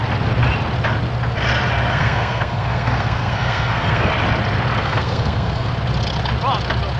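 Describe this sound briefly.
Engine of a CVR(T) tracked armoured vehicle.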